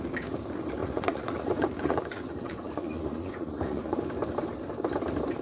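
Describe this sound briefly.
Vehicle engine running steadily while driving a rough dirt track, with scattered knocks and rattles from the bumpy surface.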